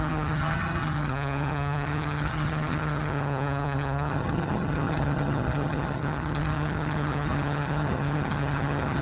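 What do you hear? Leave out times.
Hexcopter's electric motors and propellers droning, picked up by the camera riding on the craft.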